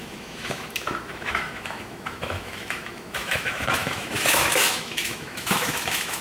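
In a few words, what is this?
foil box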